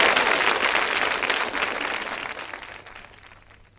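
Studio audience applauding at the end of a comedy monologue. The clapping thins out and dies away over the last second or two.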